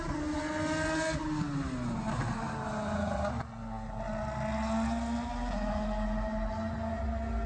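Ferrari race car engines running at high revs on the track. One engine note falls in pitch as a car goes past about one and a half seconds in. After a sudden break a little later, a steadier high engine note climbs slowly.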